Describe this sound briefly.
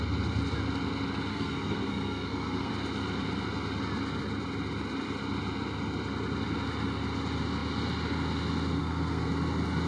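M132 combine harvester running steadily while harvesting, its feeder house chain loose.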